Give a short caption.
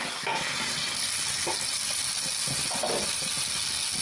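Kitchen tap running into a stainless steel sink while a metal non-stick muffin tin is scrubbed and rinsed under the stream, with a few clunks of the tin against the sink.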